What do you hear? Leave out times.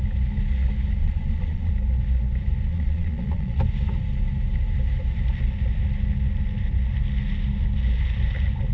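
Cabin cruiser underway, its engine running with a steady low rumble and a faint hum.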